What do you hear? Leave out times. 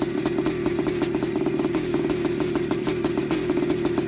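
1981 Suzuki RM465's big-bore single-cylinder two-stroke engine running steadily on its stand.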